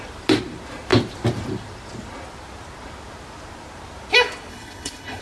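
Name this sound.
knock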